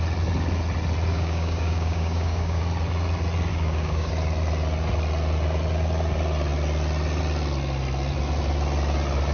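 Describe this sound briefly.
Sonalika 750 tractor's diesel engine running loud and steady while working with a harrow.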